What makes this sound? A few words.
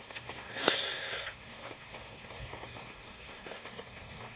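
slurping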